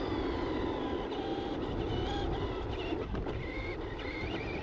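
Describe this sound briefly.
Traxxas Slash 2WD RC truck's electric motor and drivetrain whining, rising in pitch again and again as the throttle is applied, over a steady rumble of tyres on rough asphalt and gravel.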